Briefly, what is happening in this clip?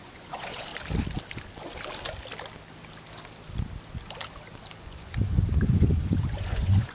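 Shallow seawater sloshing and swishing around the legs of someone wading over a reef flat, in a few separate washes.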